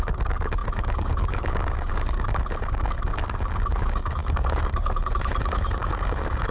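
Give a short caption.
Small outrigger fishing boat's engine running steadily under way.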